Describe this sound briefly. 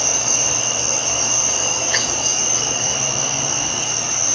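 Insects, such as crickets, trilling continuously at night in one steady high-pitched note, with a weaker lower trill beneath it. A faint distant engine drone runs underneath.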